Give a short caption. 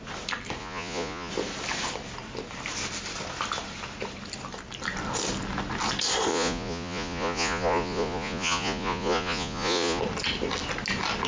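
Close-up eating sounds of a man eating spicy chicken noodles and meatballs: steady wet chewing and mouth smacks, with a few louder slurps of noodles.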